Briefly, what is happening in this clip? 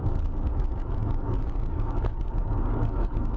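Steady low rumble of road vibration and wind picked up by a GoPro sealed in its waterproof housing on a moving road bicycle, muffled by the housing.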